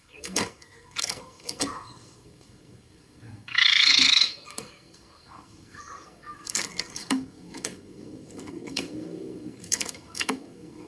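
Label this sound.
babbler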